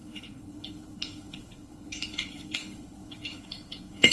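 Small plastic parts being handled and fitted: a laser module's cooling fan and circuit board pushed into its plastic housing, with light scrapes and scattered clicks and one sharper click near the end.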